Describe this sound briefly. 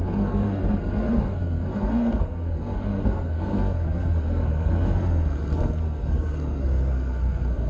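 Engine of an off-road vehicle running steadily while riding a sandy trail, its revs rising and falling now and then, under a heavy low rumble.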